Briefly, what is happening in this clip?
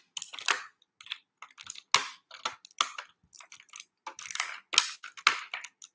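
Plastic toy packaging being handled and pulled open, a dense run of irregular crinkles, crackles and sharp clicks.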